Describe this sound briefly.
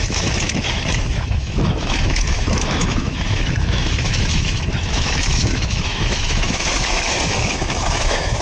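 Downhill mountain bike running fast down a wet, muddy trail: a steady rush of tyre and air noise, with the bike rattling and knocking constantly over the rough ground.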